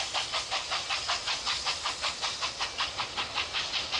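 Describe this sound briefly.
Steam locomotive 5910, a New South Wales 59 class 2-8-2, hauling a train, its exhaust chuffing in a fast, even beat with steam hiss.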